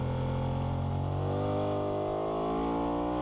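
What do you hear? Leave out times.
Honda VTR1000 SP1's 90-degree V-twin engine running hard on track, heard close up from the bike itself.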